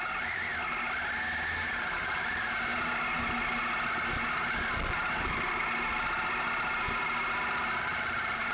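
Honda Varadero 1000's V-twin engine running at low speed, its pitch rising and falling with the throttle in the first few seconds, then holding steady. A few low thumps come around the middle.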